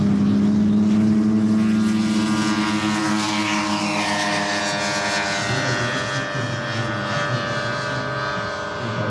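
Turboprop engine and five-blade propeller of a 1:3-scale Grob G 120TP model aircraft flying past: a steady propeller drone with a high turbine whine. The pitch slides down about three and a half seconds in as it passes, then the sound fades.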